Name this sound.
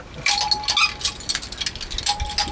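chain hoist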